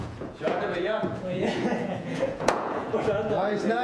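People talking over one sharp crack about two-thirds of the way through, a cricket bat striking a hard cricket ball in an indoor net.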